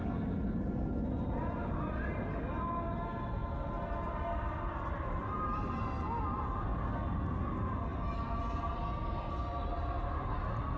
Istanbul - Istambul, mosqué bleue. Appel à la prière 10 mai 2007